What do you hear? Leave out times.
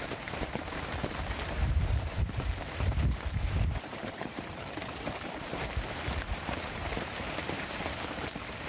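Steady rain pattering down, with a few low rumbles now and then.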